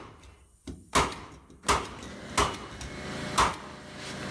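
Bostitch pneumatic flooring stapler firing staples into hardwood flooring: five sharp bangs, each under a second apart. A steady mechanical hum builds from about three seconds in.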